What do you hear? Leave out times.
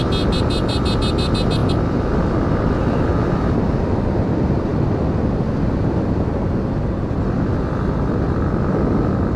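Yamaha MT-15 motorcycle cruising at speed on the highway: engine running steady under heavy wind rush over the helmet microphone.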